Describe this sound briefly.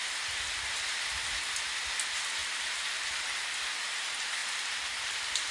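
Steady rain falling on a yard, a continuous hiss with sharp ticks of single drops hitting nearby surfaces.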